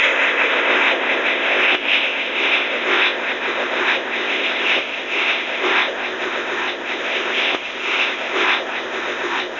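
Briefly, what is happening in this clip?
Ship's whistle of the ocean liner SS Oriente (later the troopship Thomas H. Barry), sounding one long, unbroken blast that holds several steady tones over a rough, hissing edge.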